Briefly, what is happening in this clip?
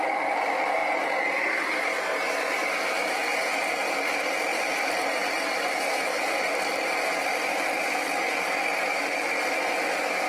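Hand-held gas burner running steadily with a loud rushing flame, firing into a small homemade melting furnace to heat a crucible of aluminium.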